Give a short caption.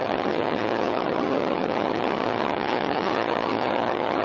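NASA RS-25 liquid-hydrogen/liquid-oxygen rocket engine, the former Space Shuttle Main Engine, firing at full run in a static test: a loud, steady rushing roar that holds an even level throughout.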